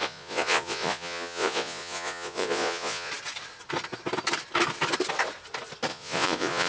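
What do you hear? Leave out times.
Hard plastic parts of a Miele S2111 canister vacuum cleaner clicking and knocking as it is reassembled by hand: the filter frame and dust bag pushed into the body and the lid fitted on. Irregular, fast clatter.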